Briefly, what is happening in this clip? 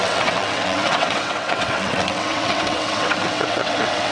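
Skid-steer loader engine running hard with a steady whine.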